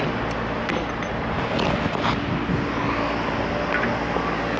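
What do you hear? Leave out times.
A few sharp metal clicks from cotter pins being handled and pushed into the steel brackets of an RV ramp-deck rail, over a steady low hum.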